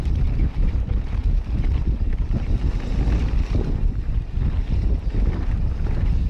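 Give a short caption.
Wind buffeting the camera microphone and tyres rumbling over a dirt trail as a mountain bike descends at speed, with constant uneven rattling from the rough ground.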